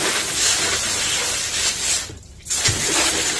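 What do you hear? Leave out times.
Water spray hissing steadily as it hits the underside of a pickup's hood and the engine bay.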